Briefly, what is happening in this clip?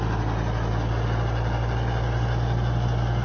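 Kubota MU4501 4WD tractor working under load, its diesel engine running with a steady, even low hum as it drives an 8-foot rotavator through the PTO and tows a disc harrow behind.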